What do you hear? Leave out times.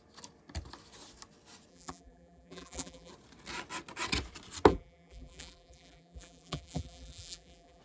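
Cardboard packaging handled by hand: box flaps and a tab scraping and rustling, with scattered clicks and knocks.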